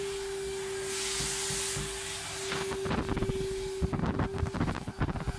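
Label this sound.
carpet cleaning machine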